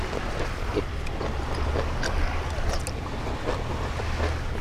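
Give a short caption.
Close-up chewing and wet mouth smacks of a man eating whole raw sardines, as a run of short irregular clicks. Wind rumbles steadily on the microphone underneath.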